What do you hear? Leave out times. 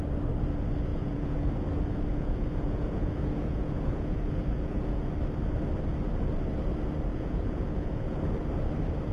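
Yamaha Factor 150's single-cylinder four-stroke engine running flat out at a steady pitch in fifth gear at about 130–140 km/h, with heavy wind rush over the handlebar-mounted microphone.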